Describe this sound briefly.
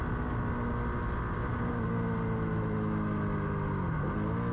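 Ducati Panigale 899's Superquadro V-twin running hard on track, recorded onboard with wind rush over it. The engine note swells and falls gently through the corners.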